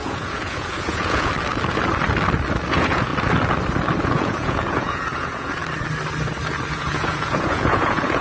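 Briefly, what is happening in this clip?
Motorboat running at speed while towing an inflatable tube ride, its engine under the steady rush of the wake and spray, with wind buffeting the microphone.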